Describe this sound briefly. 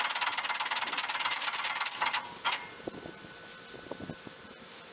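Underfloor control gear of an Ichibata 3000 series electric train operating.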